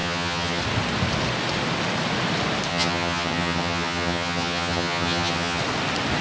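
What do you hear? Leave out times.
Steady rain falling, an even hiss.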